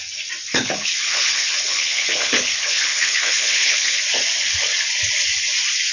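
Battered fish pieces frying in hot oil: a steady sizzle with a few sharp crackles and pops.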